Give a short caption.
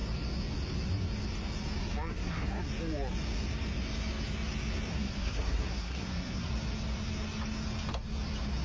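Ka-52 attack helicopter's coaxial rotors and twin turboshaft engines heard from inside the cockpit: a loud, steady noise with a constant low hum.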